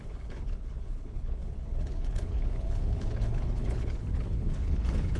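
Cabin road noise of a VW T5 van driving on a gravel track: a heavy low rumble of tyres on gravel with scattered small ticks of stones, growing louder as it picks up speed.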